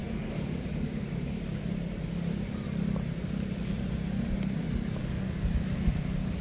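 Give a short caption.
Outdoor ambience: a steady low rumble with faint high chirping and ticking.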